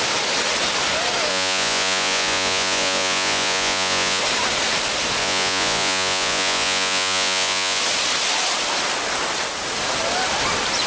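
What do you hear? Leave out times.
Ocean surf breaking in the shallows: a dense, steady wash of foaming water.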